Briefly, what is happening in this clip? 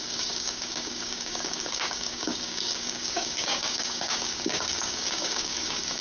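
Thick slices of grilling cheese frying in a pan.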